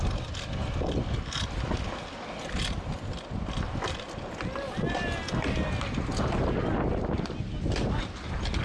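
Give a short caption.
Stunt scooter rolling over a concrete skatepark. The wheels make a continuous rough rumble, with repeated sharp knocks and clacks as it rides over transitions and lands.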